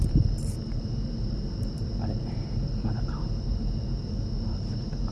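Insects trilling steadily at a high pitch, an unbroken chorus over a low background hum.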